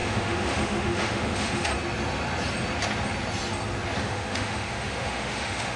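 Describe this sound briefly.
Class 75 steam tank locomotive moving slowly past at close range.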